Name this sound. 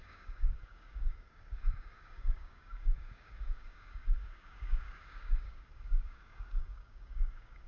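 footsteps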